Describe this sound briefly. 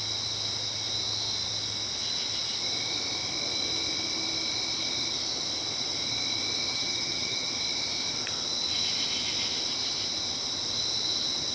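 Night chorus of crickets: a steady high chirring in several tones, with a lower trill that comes and goes.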